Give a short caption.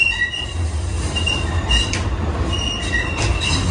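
St. Louis MetroLink light rail car running, heard from inside the car: a steady low rumble.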